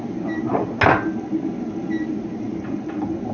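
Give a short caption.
Metal scraper scraping and prying under a stuck PLA print on a 3D printer's heated bed, metal tools clinking.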